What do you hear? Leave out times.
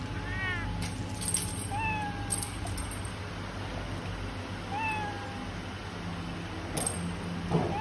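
Young cat mewing.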